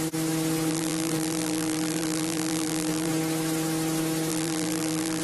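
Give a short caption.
Steady electrical hum on the helicopter's intercom audio: one low tone with several higher overtones, and the engine not running.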